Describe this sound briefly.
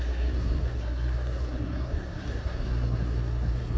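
An engine running steadily nearby: a low, even drone.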